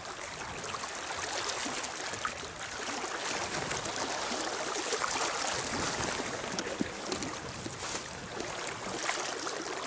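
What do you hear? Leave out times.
Steady rush of flowing river water around a fishing boat.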